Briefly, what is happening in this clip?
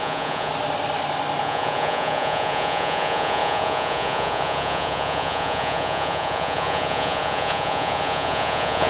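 Cabin noise of a Scania L94UB Wright Solar single-deck bus: its five-cylinder 9-litre Scania engine drones steadily under the floor, with body and fitting rattles.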